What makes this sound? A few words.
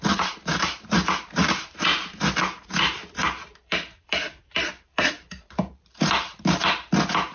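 knife chopping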